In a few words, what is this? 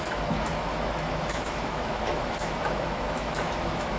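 ratchet wrench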